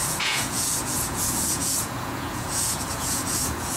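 Drawing strokes scratching across paper: a run of short, quick strokes with a brief pause about halfway through.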